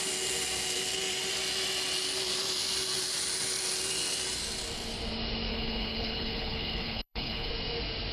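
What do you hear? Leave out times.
Z-scale model locomotive running on the track, its tiny electric motor giving a steady whine that grows louder as it comes closer.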